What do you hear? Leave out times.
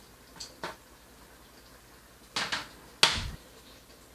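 A kitchen knife scraping chopped tomatoes off a plastic chopping board, in several short clicks and scrapes.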